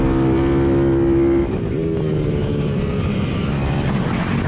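Motorcycle engine running hard at high revs, heard up close from on the bike. It holds a steady pitch, dips briefly about two seconds in as the rider shifts or eases the throttle, then carries on at slightly lower revs.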